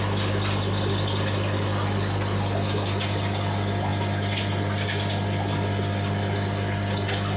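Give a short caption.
Steady hum of a sumped aquarium's pump, with an octave line above it, under the continuous sound of water running and trickling through the tank's circulation. A few faint clicks come through the water noise.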